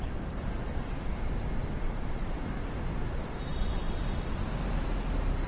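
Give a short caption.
Outdoor street noise made up of a heavy, unsteady low rumble that shakes quickly in loudness, like traffic or wind on the microphone.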